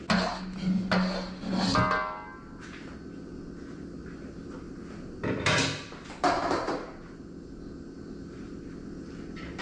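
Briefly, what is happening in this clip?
Serving spoon scraping and knocking against a cooking pot as curry goat is spooned onto a plate of rice.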